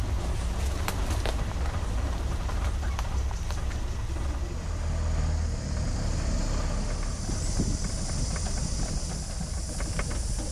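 Four-wheel-drive vehicle driving slowly over a rough bush track, heard from a camera mounted on the outside of the vehicle: a steady low rumble of engine and tyres, with scattered clicks and knocks from the bumpy ground and scraping brush.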